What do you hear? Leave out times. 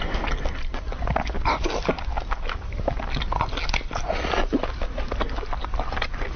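Close-miked biting and chewing of a spice-coated pork blood sausage in pig-intestine casing: a dense, irregular run of wet mouth clicks and smacks.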